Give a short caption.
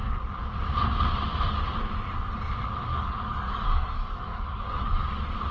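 Wind buffeting the microphone of a camera carried by a moving skier, over the steady scraping hiss of skis sliding on packed snow.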